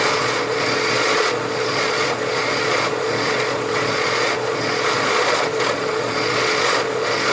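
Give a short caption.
Wood lathe running steadily with a motor hum, spinning a wooden blank.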